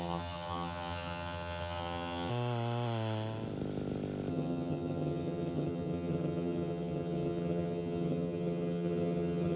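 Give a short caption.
Ported Homelite Super XL Auto two-stroke chainsaw cutting into a log under load, its pitch wavering as it bogs and recovers in the cut.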